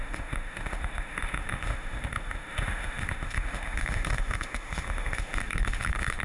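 Mountain bike ridden over rough ground: a dense run of irregular knocks and rattles over a low rumble, getting busier and louder from about three and a half seconds in.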